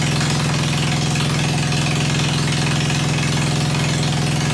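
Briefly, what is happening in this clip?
Ford 100 garden tractor engine running steadily through its straight-pipe exhaust.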